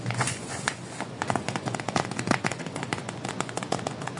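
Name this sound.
paper squishy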